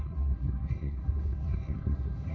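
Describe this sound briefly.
Union Pacific freight train's diesel locomotive approaching, its low engine rumble growing louder.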